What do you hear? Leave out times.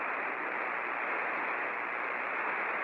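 CB radio receiver on single sideband with no station coming through: a steady, even hiss of static filling the radio's narrow voice band. The distant station's reply has faded out.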